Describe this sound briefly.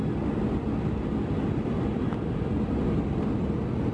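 Steady cabin roar of an Airbus A320 on final approach, heard from a window seat: engine noise and airflow, with a faint steady hum underneath.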